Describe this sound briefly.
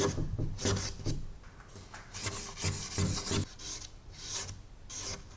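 Charcoal stick scraping across medium-surface drawing paper in quick, dense hatching strokes.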